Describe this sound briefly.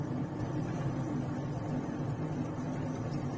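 Metal lathe running with a steady hum.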